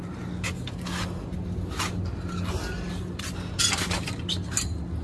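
Footsteps and light scuffs on a concrete path, a short tap every half second or so, over a steady low hum.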